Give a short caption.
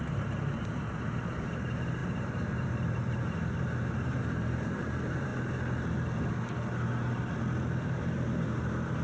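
Kubota rice combine harvester's diesel engine running steadily at an even, unchanging pitch.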